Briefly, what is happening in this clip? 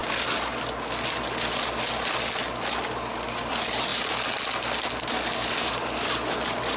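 Honeycomb kraft wrapping paper and tissue paper crinkling and rustling in a run of quick crackles as they are handled and pulled apart.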